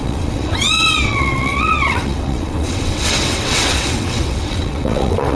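A newborn kitten mewing: one high-pitched cry about a second in, lasting over a second, rising, holding, then falling away. Soft rustling follows.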